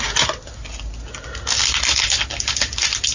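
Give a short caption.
Foil Yu-Gi-Oh! booster pack crinkling as it is handled and torn open.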